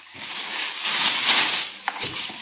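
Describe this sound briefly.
Thin clear plastic bag rustling and crinkling as hands pull it off a coffee machine.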